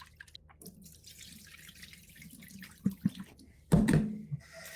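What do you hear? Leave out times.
Tap water running into a stainless steel bowl of raw chicken gizzards in a sink while hands rinse and rub them.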